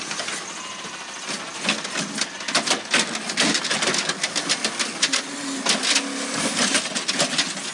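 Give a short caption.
Automated side-loader garbage truck dumping a trash cart.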